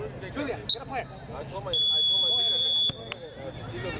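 Referee's whistle on a soccer pitch: a short high blip about a second in, then one long steady blast of a little over a second that cuts off suddenly, over sideline voices.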